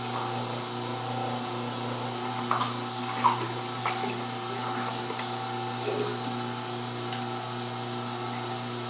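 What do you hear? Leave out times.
Electric juicer motor running with a steady hum while fruit is pressed down its feed chute with a plastic pusher.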